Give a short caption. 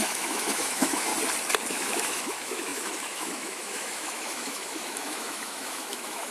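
River water flowing over rocks, with splashing from a child wading through the current.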